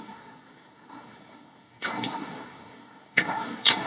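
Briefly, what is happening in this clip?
Wet mouth clicks and smacks, four sharp ones each trailing off into softer mouth noise, as a sugar-coated peach gummy ring is sucked at the lips to take the sugar off it.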